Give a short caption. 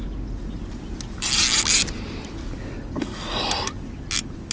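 An angler straining against a big hooked catfish on a bent rod: a few hard, rushing breaths.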